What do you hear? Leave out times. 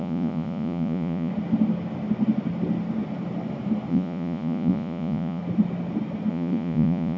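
A steady, loud mechanical whir of a running fan or blower.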